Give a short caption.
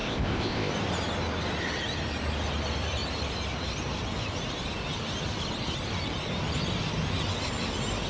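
Many birds chirping over a steady hum of street traffic.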